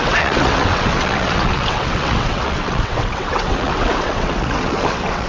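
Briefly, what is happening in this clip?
Small waves washing up onto a sandy beach, with wind buffeting the microphone.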